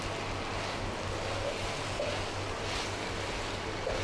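Okra masala sizzling gently in a metal kadai while a wooden spatula stirs it, with a couple of soft knocks of the spatula against the pan.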